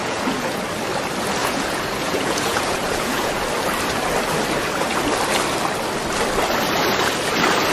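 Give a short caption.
Steady rushing and trickling of water in an aquarium, with small irregular splashes.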